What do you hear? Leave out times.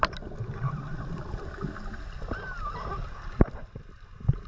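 Muffled underwater sound picked up by a diver's camera: water movement with a low rumble and frequent sharp clicks and knocks.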